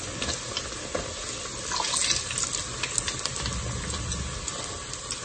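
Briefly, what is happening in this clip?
Flour-battered cauliflower pieces frying in hot olive oil.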